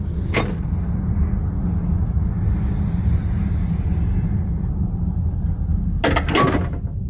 Metal Door Open/Close
Metal door opening and closing. This is a wave file.
Metal, Close, Open, Door